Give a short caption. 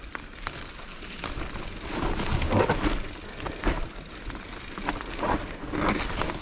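Mountain bike riding over a rough trail.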